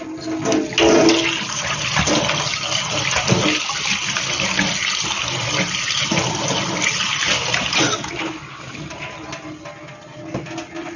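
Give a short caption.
Tap water running from a hose into a stainless steel kitchen sink.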